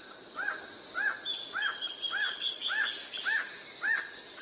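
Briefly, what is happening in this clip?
Tropical forest birdsong.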